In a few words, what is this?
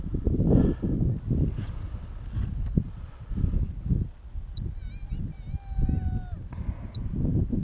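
wind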